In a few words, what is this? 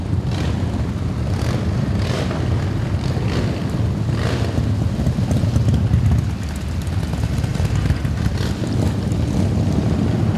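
motorcycle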